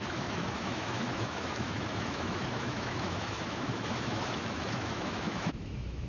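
Creek water running over shallow riffles: a steady rushing hiss that starts abruptly a moment in and cuts off abruptly near the end, with quiet bush ambience on either side.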